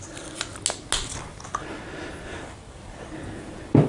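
Thread tape being pulled off its roll and wrapped around the threads of a small pipe fitting: faint rustling handling noise with a couple of sharp clicks about a second in, then two louder dull knocks near the end.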